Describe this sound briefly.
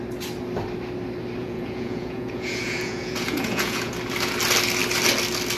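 A hot-sauce cracker being chewed.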